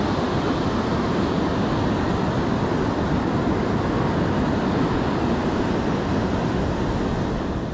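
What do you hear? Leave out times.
Ocean surf washing continuously onto the beach, with wind buffeting the microphone.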